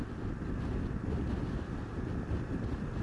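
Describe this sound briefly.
Heavy wind buffeting on a camera microphone while riding a BMW F850GS Adventure motorcycle at about 40 mph. Underneath the wind is the rumble of the bike's parallel-twin engine and road noise.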